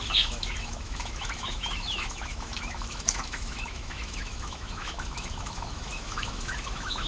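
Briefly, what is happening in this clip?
Small songbirds chirping: many short, high calls scattered throughout.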